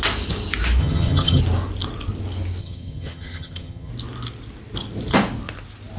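Handling noise and footsteps from a handheld phone camera carried through small rooms: scattered light clicks and knocks over a low rumble, which is strongest from about one to three seconds in.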